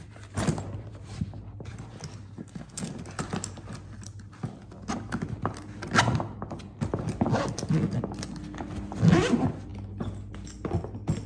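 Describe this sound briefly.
Hand tools clinking and knocking as they are packed into a soft-sided fabric tool bag, with fabric rustling and the bag's zipper being pulled shut. The knocks come irregularly, a few of them louder.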